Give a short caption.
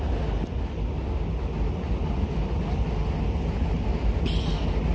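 Steady low rumble of a stopped rail-laying work train with its DF4B diesel locomotive idling.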